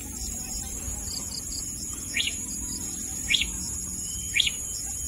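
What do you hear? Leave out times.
Steady high-pitched insect trill.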